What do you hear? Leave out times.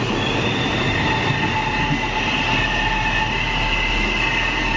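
Polregio SA138 diesel multiple unit at a station platform.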